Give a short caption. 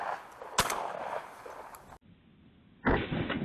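Shotgun fired at flushing mallards.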